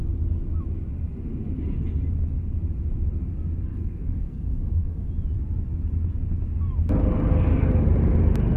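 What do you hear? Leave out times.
Low rumble of an approaching helicopter, slowly growing louder.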